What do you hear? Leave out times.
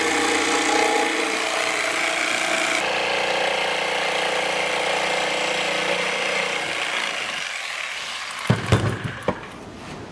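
Festool electric jigsaw cutting through a plywood board, running steadily with its pitch stepping several times along the cut.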